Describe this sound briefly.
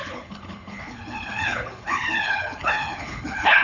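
A dog whining in drawn-out, wavering calls.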